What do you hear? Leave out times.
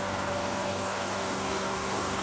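A Kohler-engined Inferno carpet-cleaning truckmount running steadily.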